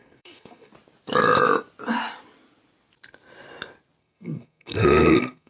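A woman burping twice, each burp about half a second long, the second coming about three and a half seconds after the first.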